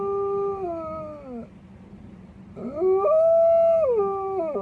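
Wolf howling. One long held note slides down and breaks off about one and a half seconds in. After a short pause a second howl rises to a higher held pitch, then falls away in steps near the end.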